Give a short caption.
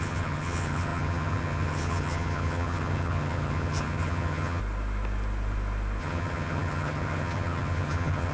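Steady low electrical hum with hiss, and a few scattered faint clicks from a computer keyboard and mouse.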